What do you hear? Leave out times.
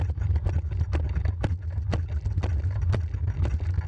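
Racing wheelchair driven hard on a roller trainer: a steady low hum from the wheels and roller spinning, with regular sharp slaps from the push strokes on the hand rims.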